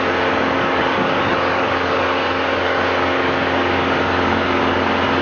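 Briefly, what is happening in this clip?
Wind buffeting the microphone.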